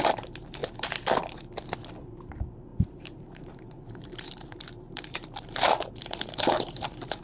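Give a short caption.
Plastic wrappers of 2017 Panini Donruss baseball card packs crinkling and tearing as the packs are opened, with the cards handled and flicked through; irregular short bursts of crackling throughout.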